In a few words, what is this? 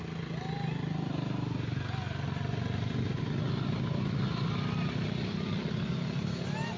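monkeys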